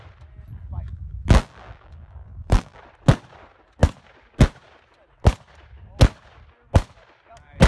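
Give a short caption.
Rifle fire on a range.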